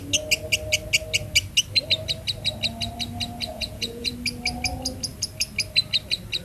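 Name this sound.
lovebird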